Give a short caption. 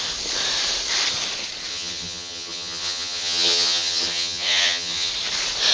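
Snow hissing under a downhill rider sliding through soft powder, swelling in surges with each turn.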